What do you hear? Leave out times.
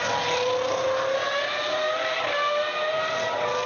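Formula One car's 3.0-litre V10 engine accelerating at high revs, its high-pitched note climbing and dropping back at two upshifts.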